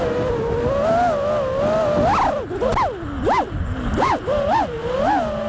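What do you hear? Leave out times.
A 5-inch FPV quadcopter's motors and propellers whining, heard from the onboard camera.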